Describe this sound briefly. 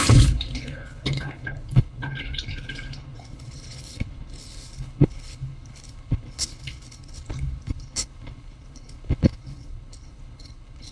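Mostly near silence, with faint scratches of a Feather SS straight razor drawn through lathered stubble.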